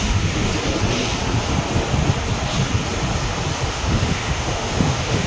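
Steady low rumbling noise, fairly loud and even, with no clear tone or rhythm, like wind or handling noise on the microphone.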